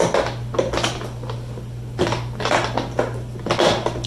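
Plastic markers being picked up and set down on a whiteboard and knocking against each other: irregular light clicks and taps, the loudest nearly four seconds in.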